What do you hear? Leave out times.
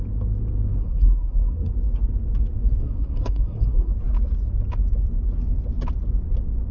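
Car driving on a wet road, heard from inside the cabin: a steady low rumble of tyres and engine, with scattered small clicks and rattles.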